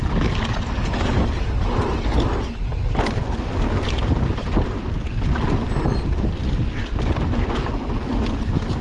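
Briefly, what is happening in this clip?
Wind rushing over the microphone of a handlebar-mounted camera on a mountain bike riding a dirt trail, with the tyres rolling on dirt and frequent clicks and rattles from the bike over bumps.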